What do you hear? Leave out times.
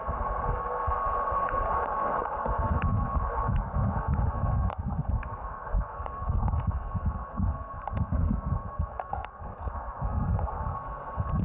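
Flowing river water heard through a camera sitting underwater: an uneven low rumble and gurgle that swells and dips, with a faint steady high tone running through it and scattered sharp ticks.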